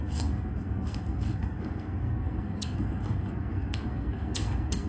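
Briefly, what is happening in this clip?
Close-miked eating: chewing and mouth smacks, with short, sharp clicks and clinks of food and fingers against a plate scattered irregularly, over a steady low background hum.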